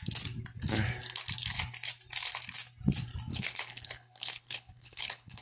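Kapton tape crumpled and worked in the hands: irregular crinkling and crackling, over a low steady hum.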